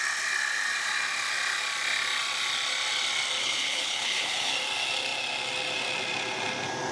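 Bowl gouge cutting into the inside of a small wooden bowl spinning on a lathe: a steady shearing noise as shavings are taken off, which stops near the end.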